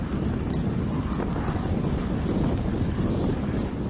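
Steady rumble of wind and ship's machinery on an open deck at sea, heaviest in the low end, with a faint thin high whine over it.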